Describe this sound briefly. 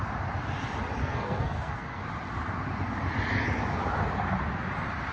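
Road traffic: cars passing one after another, each swelling and fading over a steady low rumble.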